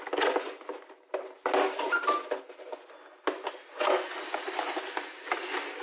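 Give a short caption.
Paper and wood-shaving packing filler rustling and crinkling in irregular bursts as a kit is unpacked by hand. Several sharp knocks come from thin laser-cut plywood pieces being handled.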